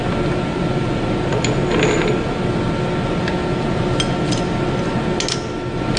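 Scattered light metallic clicks and clinks from steel parts handled at a lathe's three-jaw chuck: a flat steel bar is set against the jaws and the chuck wrench is fitted into its socket. The sharpest pair of clinks comes near the end, over a faint steady hum.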